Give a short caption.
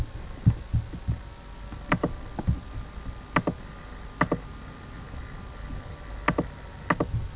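Computer mouse clicking.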